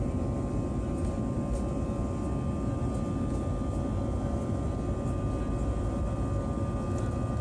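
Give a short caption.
Airliner's jet engines heard from inside the cabin spooling up to takeoff thrust.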